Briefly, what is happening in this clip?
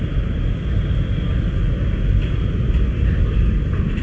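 Wind buffeting the microphone, heard as a steady, fluttering low rumble.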